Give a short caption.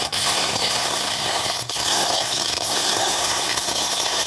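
MIG welding torch laying a bead on steel plate.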